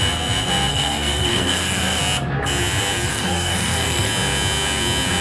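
Coil tattoo machine buzzing steadily while its needle inks the stencilled outline into skin. The buzz cuts out briefly about two seconds in, then resumes.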